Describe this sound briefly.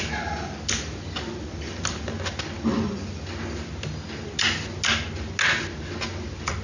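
Sticky clear slime with gold metallic pigment being kneaded and poked by fingers, giving sharp wet clicks and pops as it sticks and pulls free.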